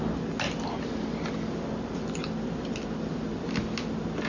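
A person chewing food close to the microphone, with one sharp click about half a second in and a few fainter ticks after it.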